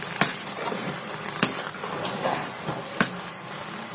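Kitchen utensils knocking: three sharp taps, about a second and a half apart, with a couple of fainter ones between, over a steady low hiss.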